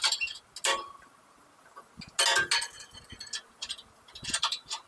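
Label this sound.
welder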